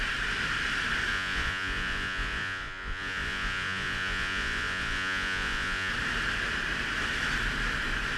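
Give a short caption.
Wind rushing over the camera and a longboard's urethane wheels rolling on asphalt at downhill speed, a steady roar.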